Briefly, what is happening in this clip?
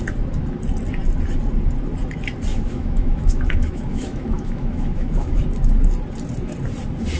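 A dachshund chewing and tearing at a whole raw duck: wet squishing of raw flesh and skin, broken by scattered sharp crunches and clicks as it bites into the breast meat.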